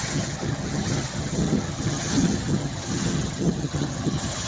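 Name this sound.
ship propeller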